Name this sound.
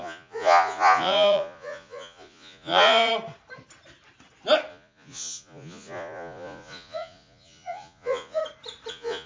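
dog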